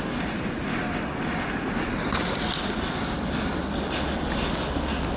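Footsteps crunching through deep fresh snow, with one sharp click a little before halfway and a fainter one just after.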